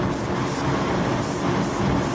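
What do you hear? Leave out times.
Airbrush spraying paint with a continuous hiss of compressed air, over a faint steady low hum.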